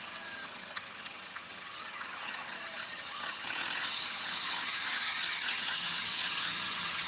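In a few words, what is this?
motorcycle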